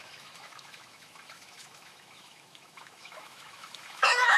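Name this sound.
rooster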